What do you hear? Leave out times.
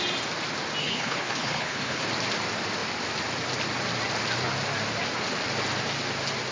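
Steady rain falling on a waterlogged street, with passing vehicles splashing through the water.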